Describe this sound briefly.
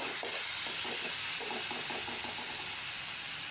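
Chilli sauce and spices sizzling in hot oil in a metal pan.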